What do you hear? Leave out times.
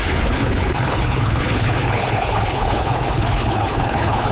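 Motorcycle engine running steadily with a low, even drone while riding.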